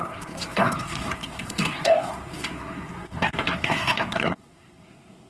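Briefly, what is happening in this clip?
Water splashing and dripping in a metal bowl as a whole raw chicken is rinsed and handled, with wet slapping and clicking sounds.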